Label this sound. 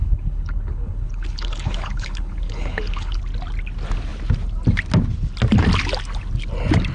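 fishing reel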